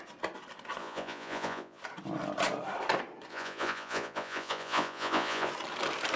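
Cardboard packing inserts being pulled and shifted inside a cardboard box: continuous scraping and rustling with many small knocks.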